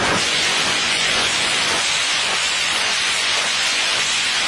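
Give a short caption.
Truck-mounted multiple rocket launchers firing a salvo: the rocket motors make a steady, loud rushing hiss that runs on without a break.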